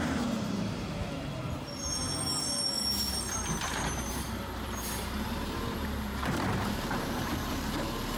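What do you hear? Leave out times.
McNeilus Autoreach Full Eject side-loading garbage truck at work.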